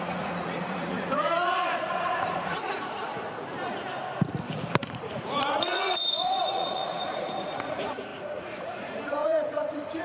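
Footballers shouting and calling to each other on the pitch, with two sharp kicks of the ball about four and a half seconds in.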